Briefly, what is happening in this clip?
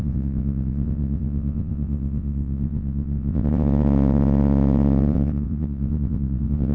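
Triumph Scrambler 1200 XC's 1200 cc parallel-twin engine running as the bike rides through traffic.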